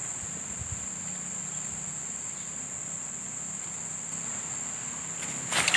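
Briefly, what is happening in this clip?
Insects give a steady high-pitched chirr.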